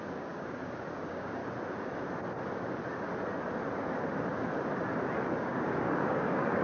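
Train running: a steady rushing rumble that grows steadily louder over several seconds, muffled by an early sound-film soundtrack.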